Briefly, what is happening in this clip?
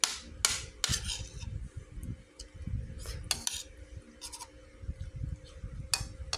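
Metal spoon clinking and scraping against a bowl of rice, about ten short sharp clinks spaced unevenly as food is scooped up.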